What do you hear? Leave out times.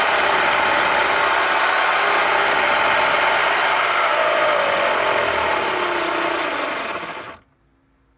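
Twin 1800 W electric go-kart motors spinning an outboard lower unit and propeller in the air through a sprocket, on a bench test of the gearing.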